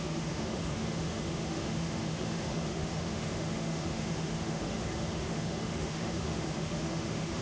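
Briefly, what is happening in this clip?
Steady machinery hum with a few constant low tones over an even rushing noise, unchanging throughout.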